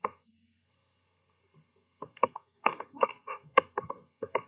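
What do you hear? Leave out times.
Irregular sharp knocks and taps, some single and some in quick runs, with short silences between them.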